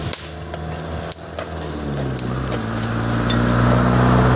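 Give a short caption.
A truck engine running steadily.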